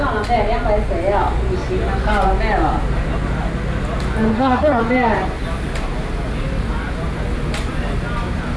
康定路, Taipei City, Taiwan - Flea Market
31 October 2012, 19:41